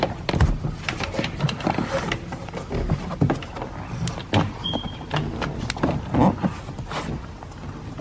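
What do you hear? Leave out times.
Hands working a wire under car carpet and interior trim: irregular rustling, knocks and clicks.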